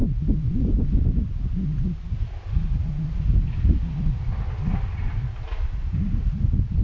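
Wind buffeting the camera microphone outdoors, a loud, steady low rumble.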